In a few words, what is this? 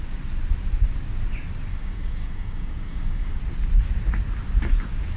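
bird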